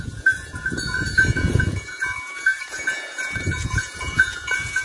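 Bells on a grazing flock of sheep clinking and ringing irregularly, many small strikes overlapping, with low rumbling noise that comes and goes underneath.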